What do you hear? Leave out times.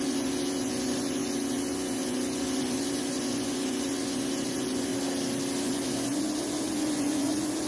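Pressure washer running, a steady motor hum under the hiss of a high-pressure water jet spraying a car's engine bay.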